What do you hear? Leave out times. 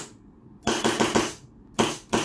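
EMG STI John Wick 3 gas blowback airsoft pistol firing rapid shots, each a sharp crack as the gas fires and the slide cycles. About a dozen shots come in quick groups of two to four.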